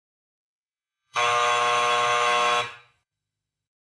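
Electric doorbell buzzing once, a single steady buzz of about a second and a half that starts about a second in and stops with a short tail.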